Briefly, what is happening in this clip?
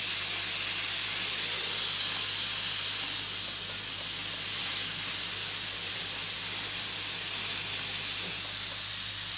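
Bead-blasting nozzle firing blast media on compressed air against pool waterline tile: a steady hiss that does not let up, stripping calcium and dirt buildup from the tile.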